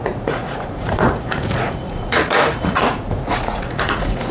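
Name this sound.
plastic wrap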